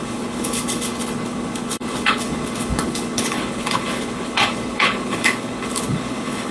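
Hands working seasoning into raw chicken breasts in a disposable aluminium foil pan: soft rustling and a few short sharp crinkles and taps of the foil, three close together about four and a half seconds in, over a low steady hum.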